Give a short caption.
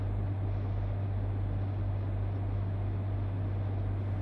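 A steady low drone.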